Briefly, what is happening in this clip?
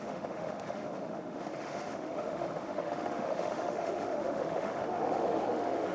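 Skateboard sounds.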